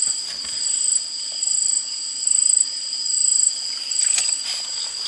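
Night insects calling: a steady high-pitched trill under a higher chirp that pulses a little more than once a second. A single sharp click sounds just before the end.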